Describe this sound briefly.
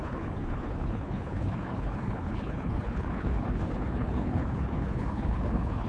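Steady noise of a running car, with the weight low down and no distinct events, from the 2005 BMW 745Li.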